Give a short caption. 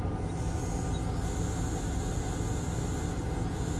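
Hot-air rework station blowing.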